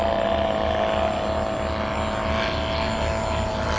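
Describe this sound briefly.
Radio-controlled model airplane's propeller engine flying past.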